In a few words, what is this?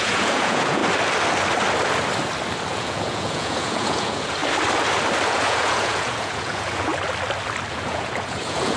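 ocean waves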